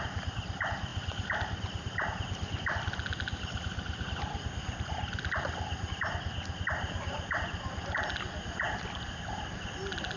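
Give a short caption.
Night insects chirring steadily.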